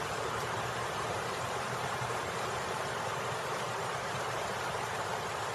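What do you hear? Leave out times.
Water splashing steadily down a boulder water feature into a rocky pool, a constant hiss, with road traffic rumbling past behind it.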